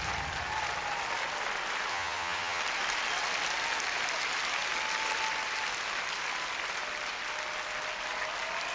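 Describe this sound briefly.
Large audience in a theatre hall applauding steadily.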